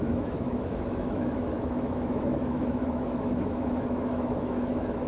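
Running noise of an elevated linear-induction-motor metro train (SkyTrain type), heard from inside the car: a steady rumble with a constant hum, at cruising speed.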